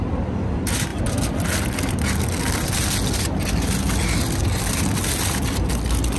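Crinkly aluminium foil being peeled back by hand from a takeaway food box, giving a dense, crackling rustle that starts about half a second in.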